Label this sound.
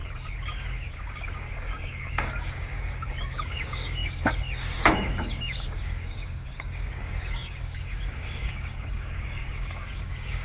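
chickens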